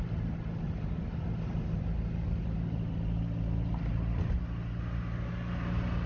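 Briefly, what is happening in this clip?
A car driving at a steady speed, heard from inside the cabin: a constant low engine drone over road noise.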